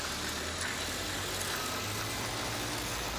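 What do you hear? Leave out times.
A motor vehicle's engine running just after starting.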